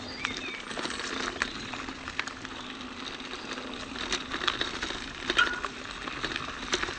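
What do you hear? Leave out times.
Footsteps crunching and rustling irregularly along a forest trail.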